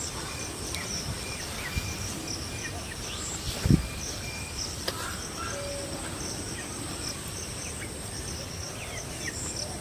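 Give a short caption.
Steady high insect drone with regular short chirps.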